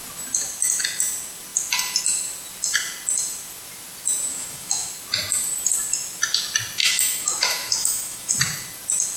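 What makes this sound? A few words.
computer mouse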